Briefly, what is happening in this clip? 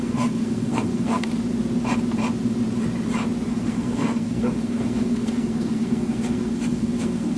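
Vintage Waterman 754 fountain pen's flexible gold nib scratching across Rhodia dot-grid paper in short strokes, lines and cross-hatching, over a steady low background hum.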